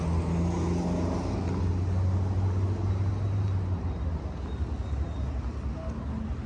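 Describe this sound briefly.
Road traffic: a steady hum of cars passing.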